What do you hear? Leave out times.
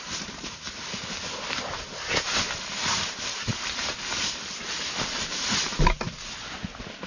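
Nylon stuff sack and rolled self-inflating sleeping pad rustling and swishing in uneven bursts as the pad is pushed down into the bag. A single sharp thump.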